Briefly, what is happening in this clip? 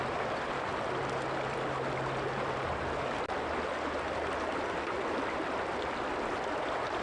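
Shallow stream flowing over a stony bed, a steady rushing of water, with a few light clicks and low rumbling swells.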